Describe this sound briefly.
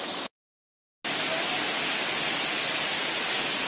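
Yeh Hoo waterfall pouring into a rocky stream: a steady, loud rush of falling and flowing water.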